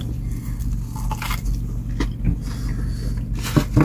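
A man chewing a mouthful of a soft soda bread sandwich filled with egg and bacon, with quiet mouth sounds and two louder smacks near the end.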